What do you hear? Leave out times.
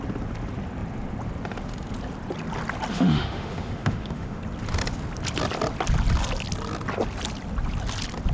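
Wind rumbling on the microphone aboard a small fishing boat on open water, with water sounds and scattered knocks against the boat.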